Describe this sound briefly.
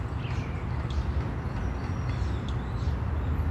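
Outdoor ambience: a steady low rumble, with a few faint bird chirps now and then.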